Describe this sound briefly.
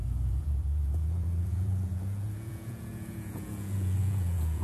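Jeep Wrangler engine revving in repeated swells as it crawls over boulders under load.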